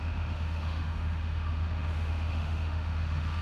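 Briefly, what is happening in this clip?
A heavy diesel engine running steadily with a deep, even hum.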